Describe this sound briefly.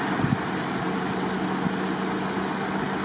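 Boeing 747-400 freighter's four jet engines on landing approach: a steady roar that rises and falls a little in loudness as the aircraft passes.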